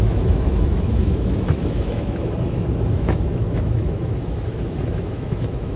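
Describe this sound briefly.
Automatic car wash tunnel heard from inside the car's cabin: a steady low rumble of the wash equipment and water, with soft-cloth strips rubbing across the roof and windshield and a few faint knocks, easing off slowly.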